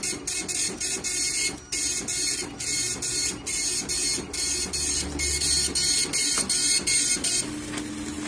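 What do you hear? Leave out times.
Epson LQ-2190 24-pin dot matrix printer printing a test page. The print head rattles across line after line in a fast, high-pitched buzz, broken by short pauses between passes.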